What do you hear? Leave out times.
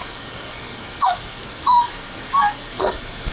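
A seven-week-old Labrador puppy whimpering with short, high, wavering squeaks and yips.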